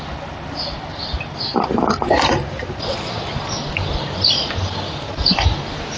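Plastic clicks and knocks of bottles and a clip-on chain-cleaning unit being handled and fitted: a quick run of about five clicks around one and a half seconds in, a single click later, and a sharper pair near the end. Faint bird chirps in the background.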